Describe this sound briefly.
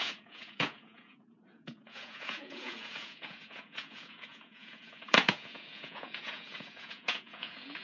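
A mail package being opened by hand: irregular rustling, crinkling and tearing of packaging.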